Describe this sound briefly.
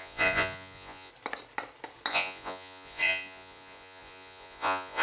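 Several sharp knocks and clinks, some with a brief ring, as a ceramic plate of spice powders is tapped against an aluminium pan to tip the spices in.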